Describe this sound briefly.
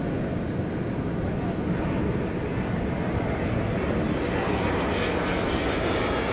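Jet aircraft engine noise, steady and slowly growing louder.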